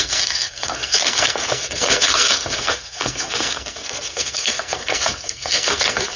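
Brown kraft-paper shopping bag crinkling and rustling in short, irregular bursts as hands fold and pull at it.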